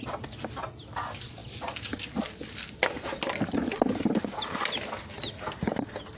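Chickens clucking close by, over many short clicks and knocks from a dog and puppies eating rice out of a pan.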